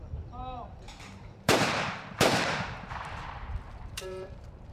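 Two skeet shotgun shots in quick succession, about three-quarters of a second apart, each with a trailing echo.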